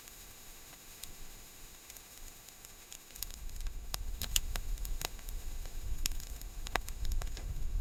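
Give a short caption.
Campfire embers crackling, with scattered sharp pops and snaps.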